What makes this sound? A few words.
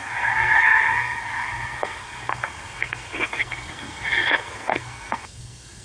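clicks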